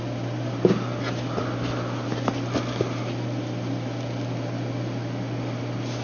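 A steady low hum, with a few light clicks and soft rustles between about a half and two and a half seconds in as a fabric snapback cap and its plastic strap are handled.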